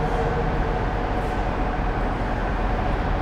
Maribor, station hall - afternoon ambience
place revisited
(Sony PCM D50, Primo EM172)